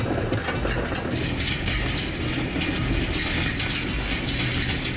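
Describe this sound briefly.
Four-bar hay rake clattering and rattling steadily as it is pulled through the hay, over the steady hum of the tractor engine.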